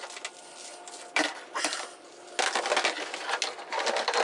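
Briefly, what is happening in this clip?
A blue Ethernet cable being uncoiled and fed by hand through wooden boat cabinetry: irregular rustling, knocking and clattering of the cable and hands against the wood panels.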